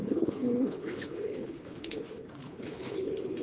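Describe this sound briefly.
A loft of capuchine fancy pigeons cooing continuously, many low coos overlapping.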